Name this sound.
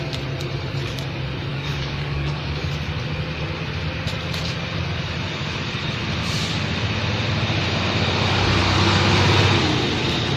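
vehicle engine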